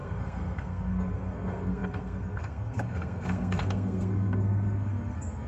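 Light clicks and scrapes of an aluminum oil filler cap being twisted onto an engine's oil filler neck by hand, over a steady low hum.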